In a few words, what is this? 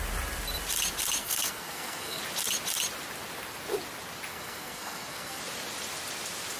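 hiss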